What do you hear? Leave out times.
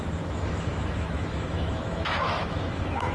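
Outdoor ambience of wind in leafy trees, with small birds chirping on and off.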